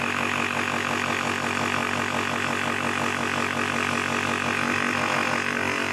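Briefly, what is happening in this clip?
Small Titan bench grinder running steadily, its sanding drum cutting a scarf along the edge of a thin plywood strip.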